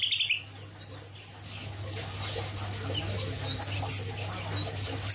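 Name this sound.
songbird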